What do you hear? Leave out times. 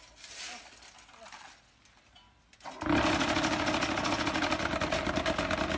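QT4-40 semi-automatic concrete block machine's vibrating table running in two long steady stretches.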